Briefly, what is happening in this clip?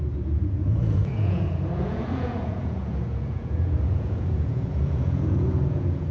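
Ferrari sports car engines rumbling as the cars roll past slowly, the throttle blipped into a rising rev several times.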